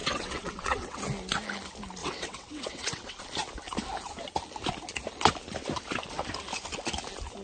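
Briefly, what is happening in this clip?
Horses walking, their hooves clopping on hard ground in an irregular run of strikes.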